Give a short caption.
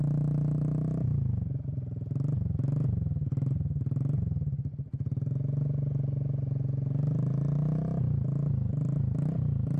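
TVS Ntorq 125 scooter's single-cylinder four-stroke engine revved over and over.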